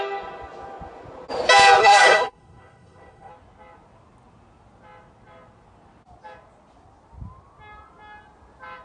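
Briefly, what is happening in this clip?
Train horns sounding a series of blasts, many of them two-tone, some faint and distant and others loud and close.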